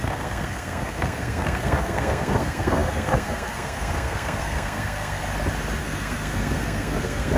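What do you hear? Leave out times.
Motor boat engine running steadily under way on open water, with wind buffeting the microphone.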